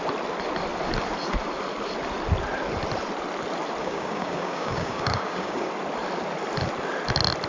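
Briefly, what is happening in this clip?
A small, shallow mountain creek running steadily over cobbles. Now and then come short high squeaks and clicks from a loosely secured GoPro housing.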